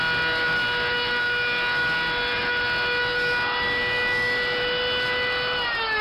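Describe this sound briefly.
Small electric router held upside down, running at full speed with a loud steady whine while the edge of a chrome-plated metal guitar bridge is trimmed against its bit.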